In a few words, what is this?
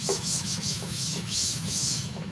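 chalkboard wiping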